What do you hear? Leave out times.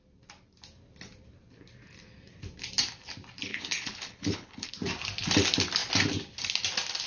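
Crinkling and tearing of the wrapping layers being peeled off an L.O.L. Surprise Under Wraps toy ball: many quick rustles and crackles.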